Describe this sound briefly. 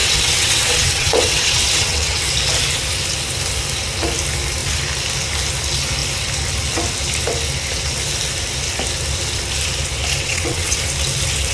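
Sliced pork belly and garlic sizzling in oil in a nonstick frying pan, a steady hiss. Plastic spatula and turner tap and scrape against the pan as the slices are turned.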